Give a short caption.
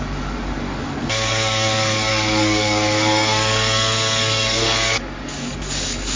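Power sander sanding cured metal body filler on a motorcycle fuel tank.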